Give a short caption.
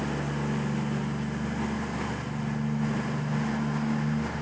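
Class 220 Voyager diesel-electric train departing, its underfloor Cummins diesel engines working under load as it pulls away and gathers speed.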